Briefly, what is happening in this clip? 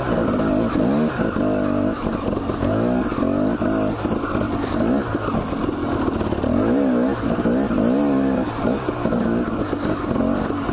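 Husqvarna TE250 two-stroke dirt bike engine revving up and down as the rider works the throttle.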